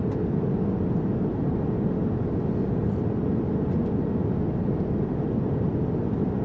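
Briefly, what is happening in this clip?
Jet airliner cabin noise at cruise, heard inside the cabin by a window over the wing: a steady low rush of engine and airflow noise, with a faint steady hum above it.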